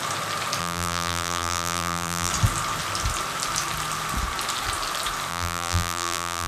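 Potato bites deep-frying in hot oil in a frying pan, just added: a steady crackling sizzle of bubbling oil with a few brief louder pops.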